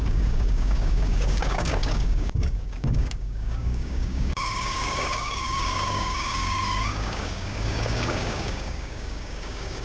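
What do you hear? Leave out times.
Off-road vehicle driving along a rough dirt forest track, heard from inside the cab.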